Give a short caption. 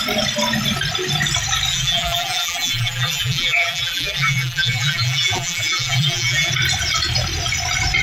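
Oil sizzling and crackling steadily in a frying pan as pork-stuffed tomatoes fry, with a couple of sharper pops and a low burner rumble underneath.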